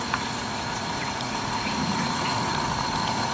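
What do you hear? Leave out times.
Nescafé Dolce Gusto capsule coffee machine brewing.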